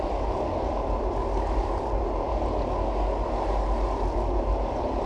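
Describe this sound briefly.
Steady low rushing noise that starts suddenly and holds even throughout, with no distinct events in it.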